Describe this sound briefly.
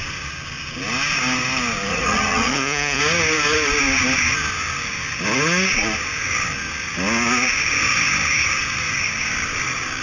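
KTM 150 SX two-stroke motocross engine being ridden hard, its revs rising and falling over and over through throttle and gear changes.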